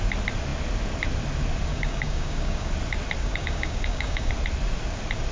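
iPhone on-screen keyboard key-click sounds as text is typed: a string of short, sharp ticks, some in quick runs of several a second and others spaced out with pauses between.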